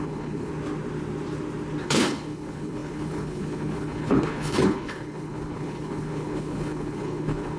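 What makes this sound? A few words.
microwave oven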